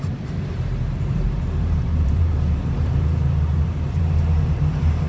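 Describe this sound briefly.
A steady low mechanical hum, like a motor running in the background.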